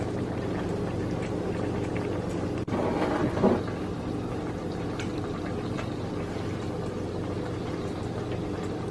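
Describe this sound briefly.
Steady low hum of kitchen room noise.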